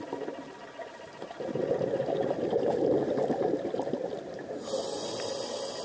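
A scuba diver's breathing, heard underwater: a loud bubbling rush of exhaled bubbles from about one and a half seconds in, then a high hiss of breath drawn through the regulator near the end.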